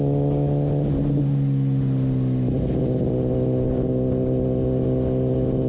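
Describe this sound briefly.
Suzuki GSX-R's inline-four engine as the motorcycle slows off the track: the revs fall in steps.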